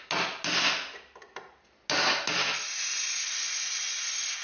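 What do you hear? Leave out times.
Handheld rotary tool with a sanding drum grinding rust off a steel bayonet scabbard.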